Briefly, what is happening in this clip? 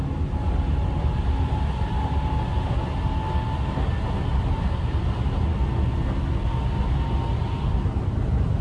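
Berlin S-Bahn Class 480 electric train heard from inside the passenger car while running: a steady, loud rumble of wheels on the track.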